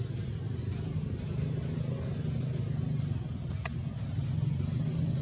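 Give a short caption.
A steady low rumble from an engine running nearby, with a few faint clicks.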